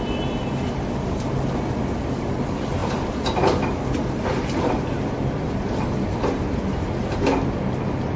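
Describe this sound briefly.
Steady low hum of kitchen background noise.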